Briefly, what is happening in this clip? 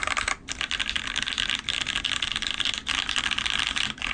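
Scarlet TKL custom mechanical keyboard, top-mounted with a full aluminium plate, Pewter switches lubed with GPL 105 oil and JTK keycaps, being typed on.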